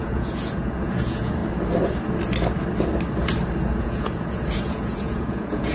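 Photocards being slid together and gathered into a stack on a table: a scattered string of light clicks, taps and rustles, the sharpest a few seconds in.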